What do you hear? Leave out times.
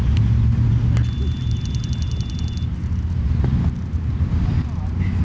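Low rumble of wind buffeting an outdoor camera microphone, with scattered faint knocks.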